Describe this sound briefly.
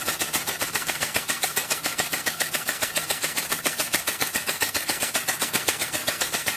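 Model flame-eater (vacuum) engine running steadily with a rapid, even clatter from each cycle of its piston and valve. It is the sound of the engine freshly adjusted and running well.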